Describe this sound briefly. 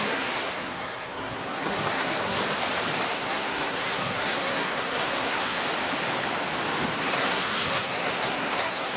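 Ocean surf breaking and washing up a beach: a steady rush of waves.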